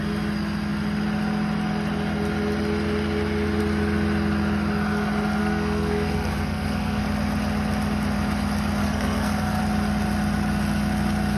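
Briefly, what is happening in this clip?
Walker MTGHS riding mower's Kohler engine running steadily at mowing speed, with the cutting deck and grass-handling system picking up leaves and grass.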